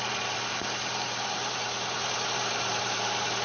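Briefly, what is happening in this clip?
Fiat Palio 1.8 engine idling steadily with its timing covers off and no accessory belt fitted, the new timing belt running over its pulleys and tensioner; the tensioner sits slightly above its mark, too tight.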